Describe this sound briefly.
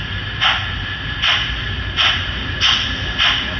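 Model steam locomotive's sound decoder playing steam exhaust chuffs through its small speaker, over a faint steady hiss.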